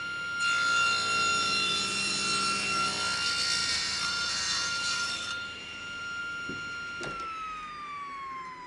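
Table saw running with a steady whine, its blade cutting a tenon cheek in a workpiece held upright in a sliding tenon jig for about five seconds. About seven seconds in, the saw is switched off and the whine falls as the blade spins down.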